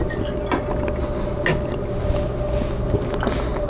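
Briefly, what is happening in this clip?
Close-miked chewing of grilled rib-eye steak, with sharp clicks and scrapes of a steel knife and fork cutting on a ceramic plate.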